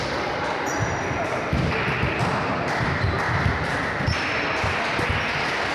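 Crowd noise and shouting echoing in a large sports hall, with repeated dull thuds and a brief high squeak a little past the middle.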